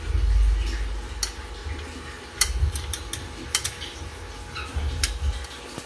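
Scattered light clicks and crackles of dry wood-shaving bedding shifting, with low rumbles of handling noise on the microphone, the loudest about half a second in.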